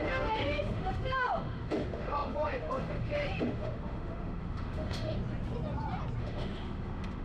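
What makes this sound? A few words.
crowd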